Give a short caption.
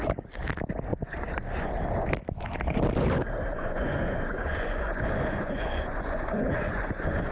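Seawater washing and splashing over a GoPro camera held at the surface of the surf, with wind buffeting the microphone. The sound cuts out briefly several times.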